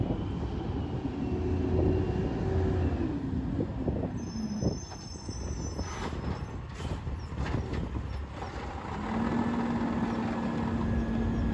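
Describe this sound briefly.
Automated side-loader garbage truck at work.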